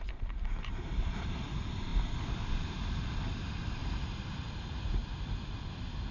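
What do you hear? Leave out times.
Steady rushing of whitewater rapids and a waterfall close by, heavy in the low end.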